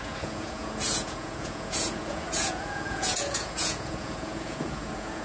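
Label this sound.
spray can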